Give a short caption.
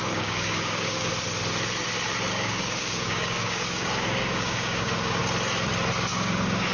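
Small five-to-six-horsepower single-cylinder gasoline engine, fitted in place of the electric motor on a Harbor Freight cement mixer, running steadily at constant speed to turn the drum.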